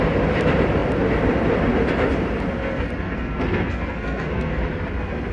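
Keisei 3000-series electric train running, heard from inside the cab: a steady rumble of wheels on rail with light clicks, easing slightly in the second half as the train enters a station. A faint steady whine comes in near the end.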